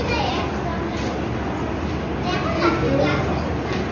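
Children's voices in a room: short bits of talk around the start and again a little after halfway, over a steady low hum.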